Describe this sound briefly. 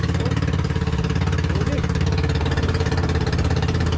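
A small outrigger boat's (bangka's) inboard engine running steadily under way, with an even, unbroken pitch.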